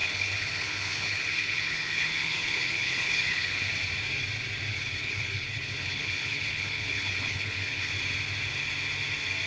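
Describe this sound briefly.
Snowmobile riding along a trail, heard from on board: the engine running steadily under a constant high hiss and whine, with small rises and falls in pitch now and then.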